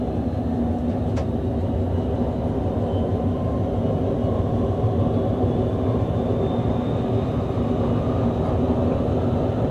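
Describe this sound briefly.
Hamburg S-Bahn electric multiple unit running, heard from the driver's cab. The electric traction motors give a whine that rises steadily in pitch as the train accelerates, over a steady rumble of wheels on the track.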